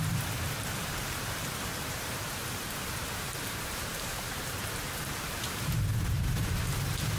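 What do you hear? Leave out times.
Steady rain falling, with two low rolls of thunder.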